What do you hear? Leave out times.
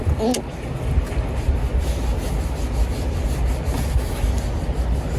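Steady low rumble heard inside the cabin of a Lada Niva, with a few brief knocks. A small child gives short vocal sounds now and then over it.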